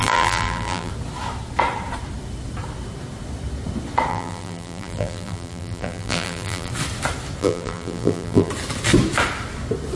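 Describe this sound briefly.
Irregular kitchen clatter: kitchen utensils and dishes knocking and clinking on a counter as a cooking station is set up.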